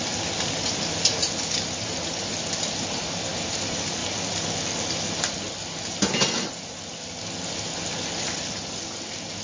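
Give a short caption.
Sliced onions sizzling steadily in oil in a stainless skillet on an electric coil burner, with a few sharp clicks now and then.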